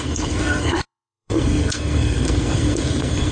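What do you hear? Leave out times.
Close-up eating sounds: instant noodles with greens being slurped and chewed, with a few sharp mouth smacks. The sound is broken by brief dead silences where short clips are joined.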